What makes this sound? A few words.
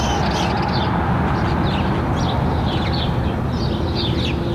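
propeller plane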